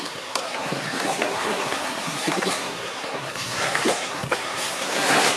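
Wind and lapping water around a moored boat, with wind noise on the microphone and scattered small clicks and knocks.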